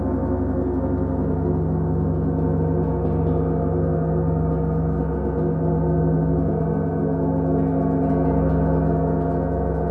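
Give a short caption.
Several large bronze gongs sounding together in a sustained wash of overlapping, shimmering tones, kept going by soft-mallet strokes.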